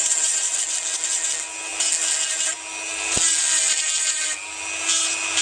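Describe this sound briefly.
Dremel rotary tool running at a steady high-pitched whine while grinding the heads off the mounting lugs that hold the tail lights, grilles and exhaust tips in a diecast model car body.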